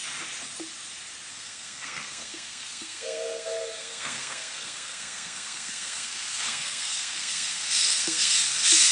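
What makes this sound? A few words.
steam locomotive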